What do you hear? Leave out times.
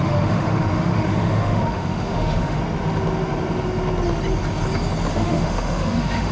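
Caterpillar IT28 wheel loader's diesel engine running under load, heard from inside the cab, its revs falling and climbing again several times as the machine works.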